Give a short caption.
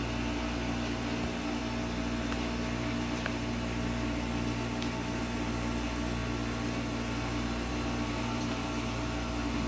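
Steady background hum of running room equipment: a few steady low tones over a faint hiss.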